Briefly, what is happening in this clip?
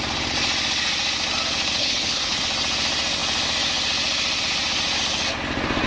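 Homemade engine-driven circular saw bench running steadily while coconut-palm logs are sawn into blocks.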